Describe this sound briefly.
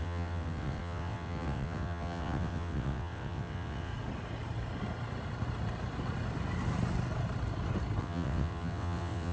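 Road traffic.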